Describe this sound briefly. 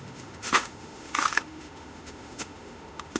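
A water-soaked red dirt block crumbled and squeezed by hand in a plastic tub: irregular sharp crackles and crunches as clumps break apart.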